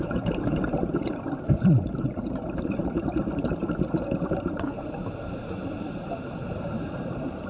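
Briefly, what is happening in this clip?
Steady churning water noise with a constant hum underneath.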